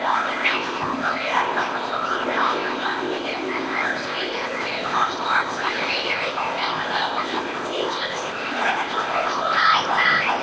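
Indistinct chatter of many people talking at once in an audience, with no single clear speaker; one louder voice rises in pitch about nine and a half seconds in.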